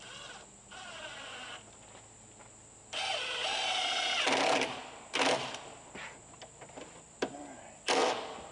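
A power drill runs in two short spells and then one longer, louder one, driving fasteners into wall sheathing boards. Three loud knocks on wood follow, the last about eight seconds in.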